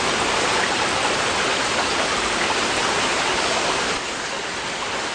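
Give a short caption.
Steady rush of a small stream's flowing water, slowly growing louder.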